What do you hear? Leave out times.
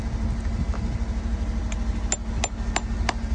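A chisel chipping hard rock around an embedded agate nodule.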